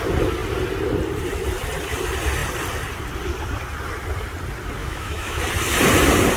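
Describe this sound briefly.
Sea waves washing in steadily.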